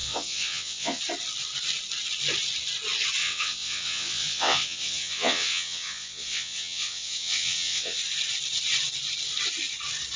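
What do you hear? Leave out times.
Sliced onions and dry fish frying in oil in a kadai, with ginger-garlic paste just added: a faint, steady sizzle.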